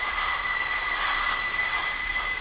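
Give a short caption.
A rising hissing drone with a steady high whistle running through it swells louder and louder, a sound-design riser in a film score.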